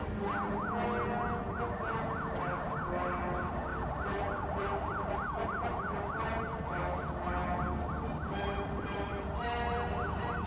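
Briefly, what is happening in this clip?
Vehicle siren in a fast yelp.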